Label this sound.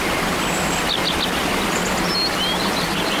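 birds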